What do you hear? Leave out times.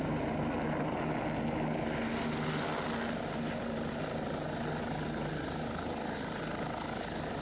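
Bell 429 GlobeRanger helicopter's twin turboshaft engines and four-blade rotor running steadily as it hover-taxis just above the ground: a continuous turbine whine over dense rotor noise.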